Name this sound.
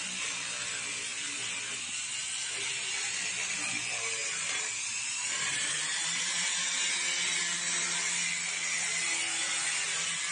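rotary tool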